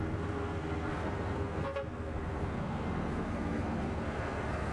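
Mitsubishi-engined medium bus heard from inside the cabin: the diesel engine drones steadily under road and tyre noise as the bus cruises. A brief knock about two seconds in.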